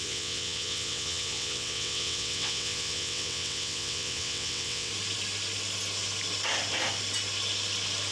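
Mutton frying on full flame in a pressure cooker, a steady sizzle. Sliced capsicum goes into the pot, and a couple of brief knocks sound about six and a half seconds in.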